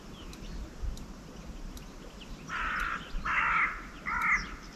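A bird calling four times in quick succession in the second half, each call short and rough.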